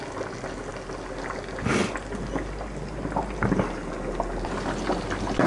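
Pork belly pieces deep-frying in hot sunflower oil in a cast-iron Dutch oven: a steady bubbling sizzle with scattered crackles and one louder sharp pop near the end. The spitting comes from water still in the meat hitting the hot oil.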